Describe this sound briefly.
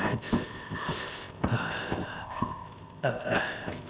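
A man's wordless vocal sounds, short grunts and breathy noises with no words, over the clicks and pops of a crackling campfire.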